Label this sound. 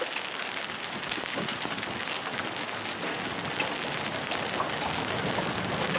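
rain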